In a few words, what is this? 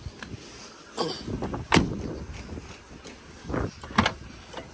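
car door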